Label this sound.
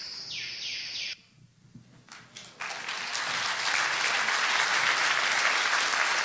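applause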